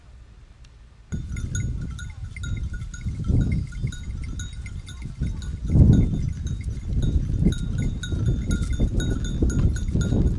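Metal bells jingling over and over, starting suddenly about a second in, the kind worn by horses or grazing livestock. Under them is a low, gusty rumble.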